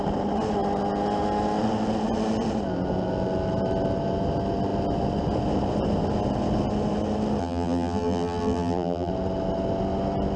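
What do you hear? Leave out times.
Formula Ford 1600 race car's four-cylinder engine running hard at high revs, its pitch climbing slowly under acceleration and dropping suddenly at gear changes, with a falling slide as the driver lifts for a corner.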